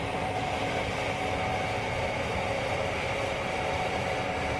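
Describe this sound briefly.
Gleaner S96 combine harvesting soybeans, its engine and threshing machinery running steadily under load: a constant rushing noise with several steady whines over it.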